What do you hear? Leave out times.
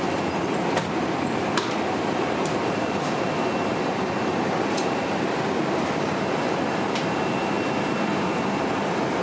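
Steady rushing air-conditioning noise inside a parked Boeing 777 freighter.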